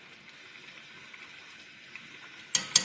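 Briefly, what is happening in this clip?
Pot of fish fillets and vegetables cooking on the hob with a faint steady sizzling hiss.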